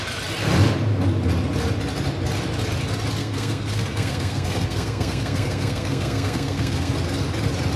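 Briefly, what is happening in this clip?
434 cubic inch Ford FE stroker V8 crate engine running on an engine dyno.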